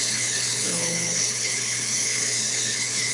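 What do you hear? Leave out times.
Small battery-powered facial cleansing brush running against the face, a steady motor hum.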